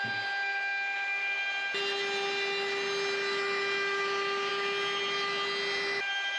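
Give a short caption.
DeWalt router with a 1.5 mm slot cutter running at full speed while cutting a T-trim groove along the edge of lightweight plywood: a steady high whine, with a few brief catches as the cutter takes the wood.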